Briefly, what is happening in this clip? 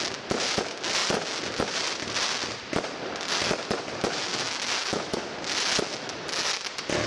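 Klasek Air Show 49-shot, 20 mm fan cake firing.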